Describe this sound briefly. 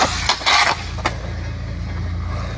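Arrma Granite Grom RC truck with a Spektrum brushless motor running over the ground.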